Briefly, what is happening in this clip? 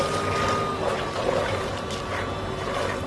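Portable bucket washing machine running: its small electric motor hums with a steady high whine while the impeller at the bottom churns soapy water and clothes, sloshing and splashing.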